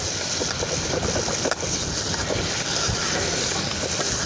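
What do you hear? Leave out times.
Tomatoes and green chillies frying in oil in a metal pan, a steady sizzle, with light scraping and clicks from a steel ladle stirring them.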